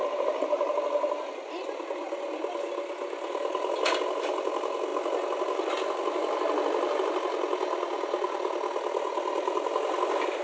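JCB backhoe loader's diesel engine running steadily under load as the machine manoeuvres with a full front bucket, with rattling from the machine and one sharp knock about three and a half seconds in.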